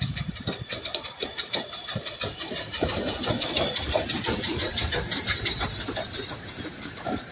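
BR Standard Class 5 two-cylinder 4-6-0 steam locomotive No. 75069 passing with a train: a quick run of exhaust beats and steam hiss with wheel clatter, loudest as the engine goes by about three and a half seconds in. The coaches then roll past and the sound eases.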